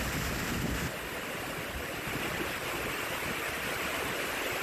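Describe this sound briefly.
Heavy downpour falling on a sheet-metal carport roof and flooded pavement: a loud, dense, steady hiss of rain.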